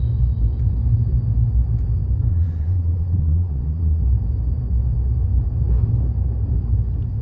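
Steady deep rumble, with a faint thin high tone held above it.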